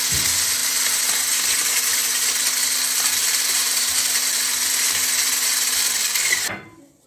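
Electric mixer running at a steady speed, its whisk beating thin chocolate cake batter; it switches off suddenly near the end.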